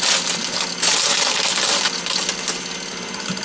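Plastic bag of sodium carbonate crinkling as it is handled and a spoonful of the powder is scooped out: irregular rustling, loudest in the middle, then dying down.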